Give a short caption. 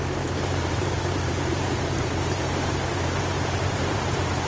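Heavy rain pouring down on the lake and on the boat's canvas bimini top, a steady hiss, with the boat's engine droning low underneath.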